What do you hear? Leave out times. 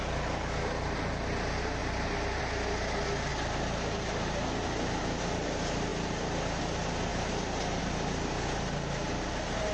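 Tractor-PTO-driven chaff cutter running steadily and chopping green fodder as it is fed in, over the mini tractor's engine hum; a loud, even, unbroken din.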